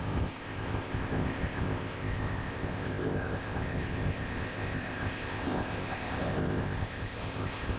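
Small motorboat under way, its engine running steadily at speed with water rushing past the hull.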